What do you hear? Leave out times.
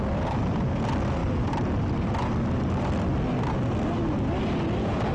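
A group of motorcycles pulling away one after another: several engines running and revving over each other, their pitches rising and falling. The recording is overloaded and stays at full loudness throughout.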